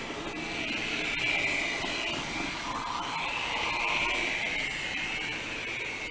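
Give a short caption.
A model train running along its layout track, heard from a camera riding on it: a steady whine from the small electric motor and gearing over running hiss, the whine wavering up and down in pitch.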